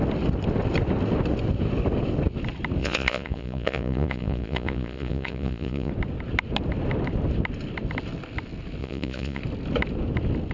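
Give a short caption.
Mountain bike descending a rough dirt trail at speed: heavy wind buffeting on the mic, tyres on dirt, and the bike rattling and knocking over bumps.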